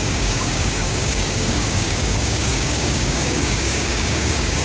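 Steady, loud roar of a large waterfall heard close up, the Pailón del Diablo on the Río Verde, with falling water crashing continuously.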